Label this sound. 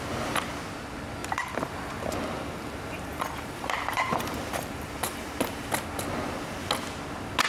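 hoverboard frame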